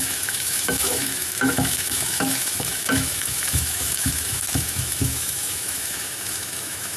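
Chopped onions and green chillies sizzling in a little oil in a non-stick kadai, stirred with a wooden spatula that knocks and scrapes against the pan about twice a second; the strokes die away in the last couple of seconds while the sizzle carries on.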